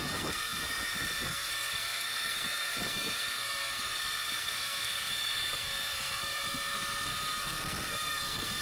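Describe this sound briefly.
Electric drive motor of a radio-controlled model fireboat whining steadily.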